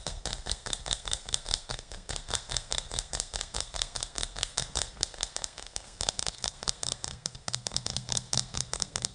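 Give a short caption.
Fast, continuous tapping on a small round plastic lid right up against the microphone: a rapid, even stream of sharp clicks.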